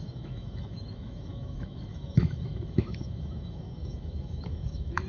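Crickets chirping steadily and high-pitched over a low background rumble. A football is kicked with one sharp thud about two seconds in, followed by a lighter knock half a second later and a faint click near the end.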